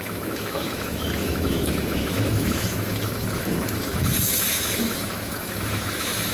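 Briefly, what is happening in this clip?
Prawn curry in coconut-milk sauce simmering in a frying pan, a steady low bubbling.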